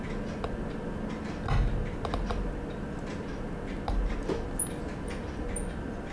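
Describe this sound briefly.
Small sharp clicks and ticks of a watchmaker's steel screwdriver and tweezers against a quartz watch movement and its holder.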